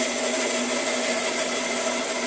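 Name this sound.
bandsaw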